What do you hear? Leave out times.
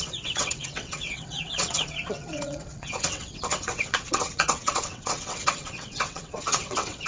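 Chickens clucking and a chick peeping, over frequent sharp ticks of a rooster's beak pecking feed from a metal tray.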